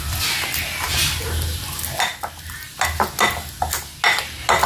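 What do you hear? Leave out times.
A spoon stirring thick flour-and-egg batter in a bowl.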